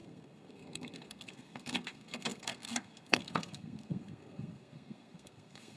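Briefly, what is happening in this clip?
A bunch of keys jangling, with small clicks and rattles of handling, mostly quiet.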